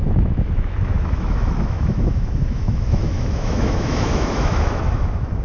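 Wind buffeting the microphone with a steady low rumble, while a wave washes up the pebble beach: its hiss swells, peaks about three and a half seconds in, then fades as it drains back.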